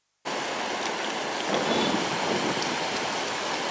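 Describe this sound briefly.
Steady rush of river water flowing past the piers of a vented dam.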